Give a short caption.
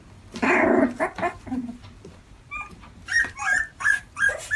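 Three-week-old Boxer puppies vocalising as they play-fight.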